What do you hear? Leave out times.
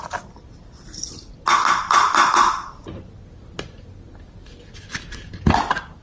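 Small plastic cases of glitter being opened and handled, and glitter and sequins shaken out onto a tray of slime, in a series of short crackly bursts.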